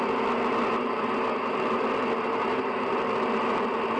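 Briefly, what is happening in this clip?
Bathroom exhaust fan running steadily: an even rush of air with a constant motor hum made of several steady tones.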